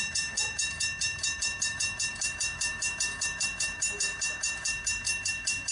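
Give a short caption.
Japanese level-crossing alarm bell ringing in a fast, even, repeating rhythm over the low rumble of an approaching diesel train.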